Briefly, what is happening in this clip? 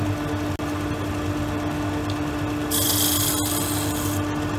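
Wood lathe running with a steady hum while hand-held abrasive paper sands a spinning wooden drawer knob, a rubbing hiss that keeps coming and going as the paper is pressed on and eased off.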